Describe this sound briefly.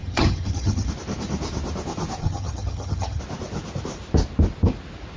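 Drawing strokes on a stretched canvas: a couple of sharp taps.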